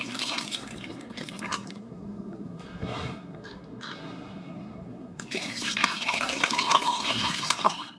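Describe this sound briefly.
Liquid poured through a metal funnel into a glass mason jar, trickling and splashing. It comes in two spells.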